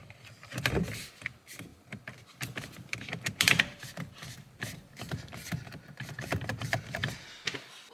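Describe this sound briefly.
Irregular clicks, knocks and light rattles as a forged carbon fibre steering wheel is handled and fitted onto the steering column.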